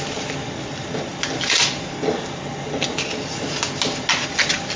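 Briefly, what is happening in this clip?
Scattered light clicks and crinkles of food being handled at a counter: a plastic salad clamshell, aluminium foil around a baked sweet potato being opened, and a spoon scooping into a ceramic bowl, over a faint steady hum.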